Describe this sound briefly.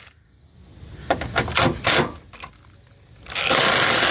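Impact driver on a long extension hammering out the two lower fender bolts.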